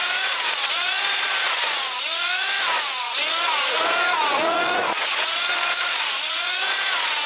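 Motor scooter engine revving up and easing off again and again, its pitch rising and falling about once a second, with wind rushing over the microphone.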